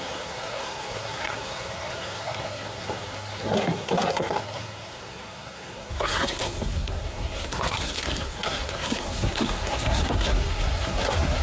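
Digging with shovels in earth: a few short scrapes and knocks about three and a half seconds in, over a faint steady background. About five and a half seconds in, a loud low rumble of wind on the microphone sets in, with scattered sharp knocks and clatters of work.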